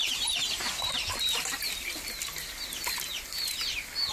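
Birds chirping: many short, high, falling peeps, several a second, with a few faint clicks among them.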